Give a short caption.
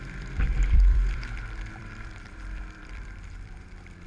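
Snowmobile engine running through deep powder, its pitch rising and falling with the throttle.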